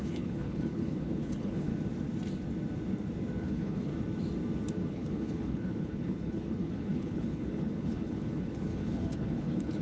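Boeing 737-800's CFM56 jet engines at low taxi power, heard inside the cabin over the wing: a steady, loud rumble with a faint whine above it.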